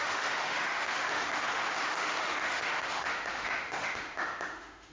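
Audience applauding, thinning to a few separate claps and fading out about four and a half seconds in.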